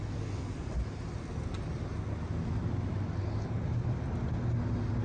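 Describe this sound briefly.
Vehicles running at a roadside traffic stop, giving a steady low hum with passing road traffic.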